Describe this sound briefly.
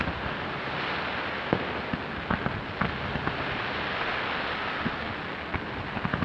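Aerial fireworks display: frequent sharp bangs over a continuous hissing crackle.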